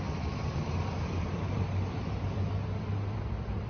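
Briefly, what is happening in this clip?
Diesel buses running at a roadside stop: a steady low engine drone.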